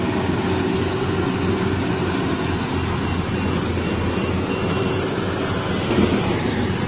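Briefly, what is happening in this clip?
Yanmar AW70V rice combine harvester running steadily under load, its diesel engine and threshing machinery giving a constant mechanical din.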